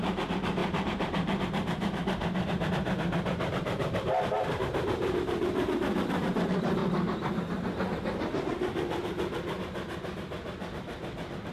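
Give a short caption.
NZR Ab-class steam locomotive 608 running past at speed with a rapid, steady beat.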